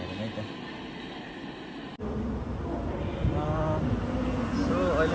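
Walkway ambience with people's voices, then an abrupt cut about halfway through to the louder low rumble of a metro train carriage, with people talking over it.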